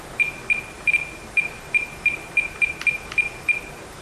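Spektrum 9-channel DSMX transmitter beeping at each click of its scroll wheel as the telemetry sensor list is scrolled through: about a dozen short, high beeps, all at the same pitch, roughly three a second.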